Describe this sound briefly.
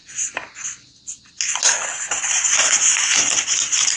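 A square of thin kami origami paper being folded, opened and creased flat by hand: crisp rustling and crackling in bursts.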